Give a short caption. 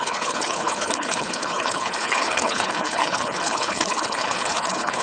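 Tomato and onion sauce simmering in a stainless steel pot, bubbling with many small pops and ticks over a steady rushing hiss.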